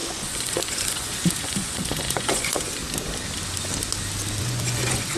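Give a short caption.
Wood fire burning under a wok of snails, with a steady crackle and scattered sharp snaps and pops.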